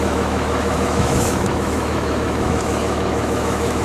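Steady drone of an engine running at idle, a constant low hum that does not change. A brief high hiss comes about one and a half seconds in.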